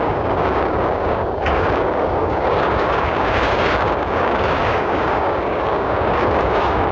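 Boeing 787's twin turbofan engines on final approach: a steady rushing jet roar over a low rumble, swelling and easing irregularly.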